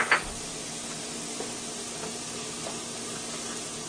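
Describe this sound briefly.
Chopped onion and garlic sizzling in butter in a stainless steel frying pan, with a plastic spoon scraping and knocking against the pan as they are stirred.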